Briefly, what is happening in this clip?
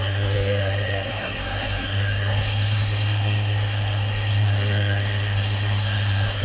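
New Holland tractor running steadily, driving a Shelbourne flail hedge-cutter on its reach arm, with the flail head spinning.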